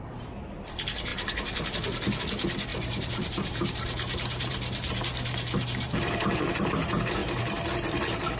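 A metal wire whisk beating whey protein powder into hot tea in a ceramic mug, frothing the drink. The rapid, even scraping strokes start about half a second in, get louder past the halfway point, and stop shortly before the end.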